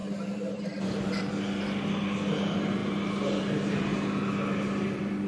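Steady mechanical hum from a running machine: a constant low drone with an even rushing noise over it, unchanging throughout.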